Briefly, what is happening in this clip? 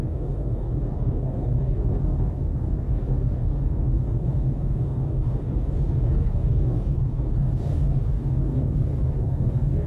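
Steady low rumble of a car's engine and tyres on the road, heard from inside the cabin while driving, slowly growing louder.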